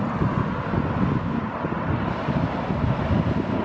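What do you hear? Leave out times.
Alfa Localo city bus on a Volvo B7RLE chassis driving past, its diesel engine running steadily.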